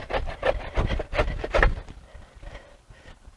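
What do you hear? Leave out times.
Quick, uneven scraping and rubbing of wood as a branch is worked off by hand low to the ground, ending with a single sharp knock.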